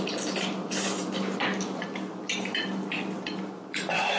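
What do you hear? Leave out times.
Mouth sounds of a man eating extremely spicy Korean fire noodles.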